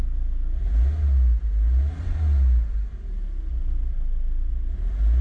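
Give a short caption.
The Lada Niva Travel's 1.7-litre four-cylinder petrol engine is revved repeatedly while the car stands still, as heard from inside the cabin.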